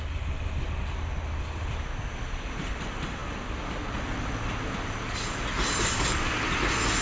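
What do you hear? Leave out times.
The Okuizumo Orochi trolley train passing close by, hauled by its DE15 diesel-hydraulic locomotive: a steady low engine drone with the clack of wheels over rail joints and a faint wheel squeal.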